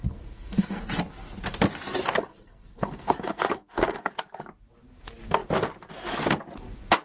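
Irregular knocks, clatter and rustling of a wooden desk drawer being opened and rummaged through, with paper being handled on the desktop.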